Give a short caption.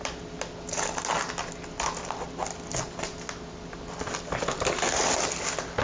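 Plastic wrapping crinkling and tearing as a trading-card mini box is cut open with small scissors, with scattered sharp clicks.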